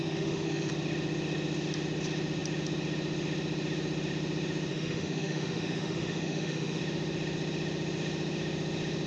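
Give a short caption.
Steady buzzing hum from the welding equipment, even and unchanging.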